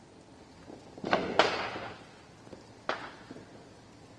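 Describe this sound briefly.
Distant fireworks going off: four sharp bangs, each fading with a trailing echo.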